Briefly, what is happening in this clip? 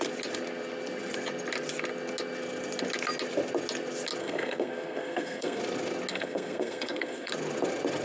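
Long thin wooden rolling pin working a sheet of noodle dough on a countertop, with irregular light clicks and taps as the pin and hands knock against the surface, over a faint steady hum.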